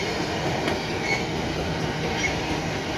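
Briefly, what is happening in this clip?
Freight train cars rolling past: a steady rumble of steel wheels on rail.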